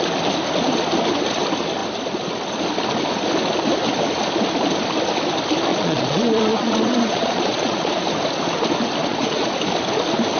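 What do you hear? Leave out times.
Steady running water of a small stream, flowing and trickling without a break.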